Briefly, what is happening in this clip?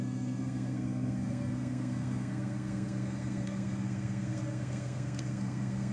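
Boeing 737-200's Pratt & Whitney JT8D turbofan engines running at a steady idle, heard from inside the cabin while the airliner holds on the runway before takeoff.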